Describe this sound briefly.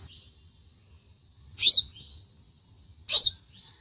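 House sparrow giving single sharp chirps, about eighteen in all at uneven intervals, some in quick pairs.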